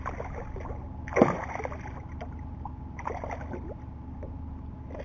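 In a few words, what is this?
fish splashing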